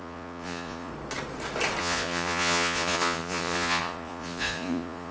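Plastic bag of vegetables crinkling and rustling as a hand scoops from it, with irregular clicks and rattles of the pieces dropping onto a ceramic plate.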